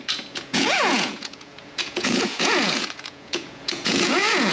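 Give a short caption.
Pneumatic air wrench spinning 10 mm bolts out of a transmission case in about a dozen short bursts, its pitch rising and falling as each burst spins up and winds down.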